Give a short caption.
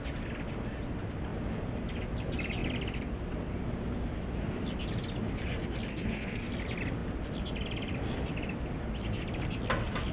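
A crowd of ruby-throated hummingbirds making many short, high-pitched squeaky chips and chatters all the way through, the calls of birds squabbling over feeder ports, with the whir of their wings.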